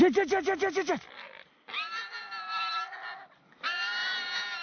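A Russo-European laika barking at a boar: a fast run of about eight barks, then two long drawn-out howling bays, each over a second long.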